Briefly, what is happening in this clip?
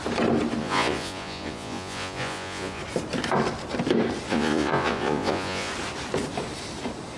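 Hand work in a car's engine bay around the coolant expansion tank and its hoses: irregular clicks, knocks and clunks of plastic and metal parts being handled and fitted.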